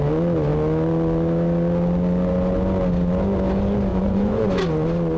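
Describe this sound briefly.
A Renault Mégane V1600 rally car's 1.6-litre four-cylinder engine is heard from inside the cabin at full throttle. The revs climb and drop sharply at each gear change.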